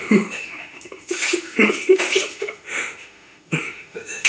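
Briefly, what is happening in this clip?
A young man retching and vomiting into a toilet in several heaving bursts.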